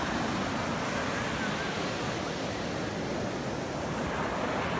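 Ocean surf breaking and washing up a sandy beach, a steady rushing hiss with no single wave standing out.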